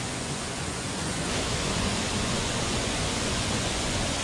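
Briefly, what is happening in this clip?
Waterfall's steady rushing water, a dense even noise with no pauses.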